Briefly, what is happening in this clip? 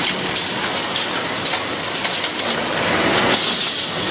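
Spiroflow Pacepacker automatic bagging line running.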